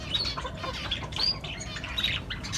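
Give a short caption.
Budgerigars and small finches in an aviary chirping: a continuous scatter of short, high calls, some with a quick rising-and-falling hook.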